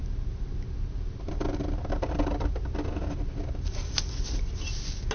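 A pen scratching across paper as it is drawn along the edge of a plastic ruler, with a couple of light clicks near the end.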